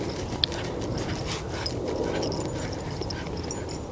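Two huskies digging in grassy turf: repeated scratching and scuffing of paws and snouts in the soil.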